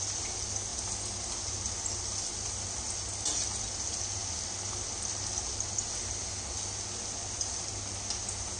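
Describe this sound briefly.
Potato samosas sizzling steadily as they fry in hot oil in a stainless steel pan. A few sharp clicks of a fork against the pan come as they are turned.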